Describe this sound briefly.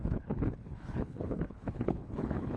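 Wind buffeting the camera's microphone: an uneven, gusting noise.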